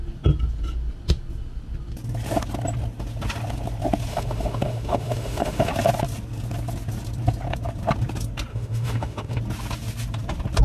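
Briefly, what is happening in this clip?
Unboxing handling noises: scattered taps, clicks and light knocks as a cardboard gift box and its small lidded tins are opened and moved about on a stone countertop, with a faint low hum underneath.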